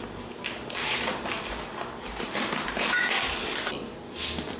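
Dry rolled oats poured from a cardboard canister into the plastic bowl of a small food chopper, rattling in several short pours.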